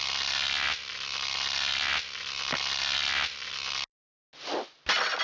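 Loud rushing noise in several abruptly joined segments, cut off sharply about four seconds in, followed by a short swoosh and another burst of noise that trails away.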